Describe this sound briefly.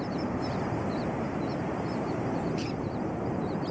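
Ocean surf breaking steadily on the beach, with a flock of seabirds calling in runs of short, high, rapidly repeated notes that come and go.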